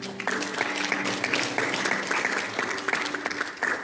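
Congregation applauding, with one person's loud, distinct claps standing out about three times a second over the general clapping.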